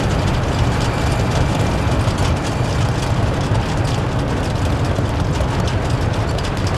Strandweg, Den Haag, Nizozemsko - Wind blowing through the Hague Beach Stadium
Zuid-Holland, Nederland